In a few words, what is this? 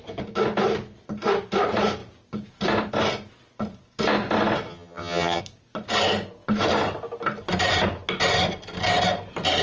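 rasp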